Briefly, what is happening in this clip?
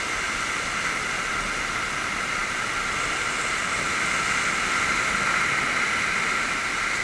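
Sea waves surging and breaking against rocks.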